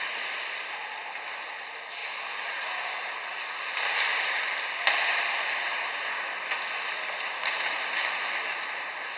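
Ice hockey play on a rink: several sharp cracks of sticks striking the puck and the puck hitting the boards, over steady arena noise.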